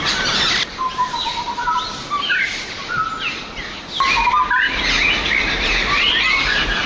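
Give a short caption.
Wild forest birds chirping and calling over one another, many short chirps and whistles at once.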